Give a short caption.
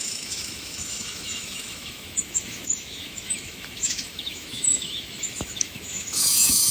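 Small songbirds chirping and twittering over a low outdoor background hiss.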